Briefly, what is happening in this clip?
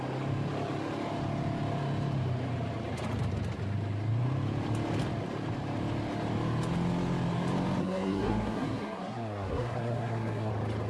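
Off-road vehicle's engine running while driving a dirt trail.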